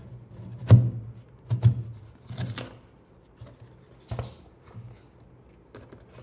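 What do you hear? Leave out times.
Cardboard toy box being handled and opened by hand: a series of separate knocks and scrapes, about seven in all.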